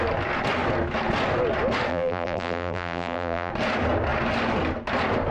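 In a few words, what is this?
fortune sticks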